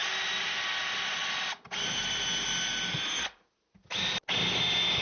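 Cordless drill pre-drilling clearance holes, a hair bigger than a 2-inch screw, through the side of an IKEA cabinet. The motor runs four times with short stops between holes: two runs of about a second and a half each, then a brief burst and a shorter run close together near the end.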